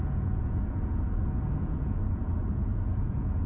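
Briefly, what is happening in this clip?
Steady road and engine noise of a car cruising on an expressway, mostly a low rumble from the tyres and engine with a low hum that swells and fades.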